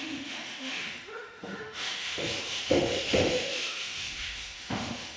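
A continuous scratchy rubbing noise, with indistinct voices in the background.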